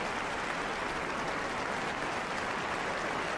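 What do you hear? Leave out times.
Audience applauding, a steady unbroken wash of many hands clapping.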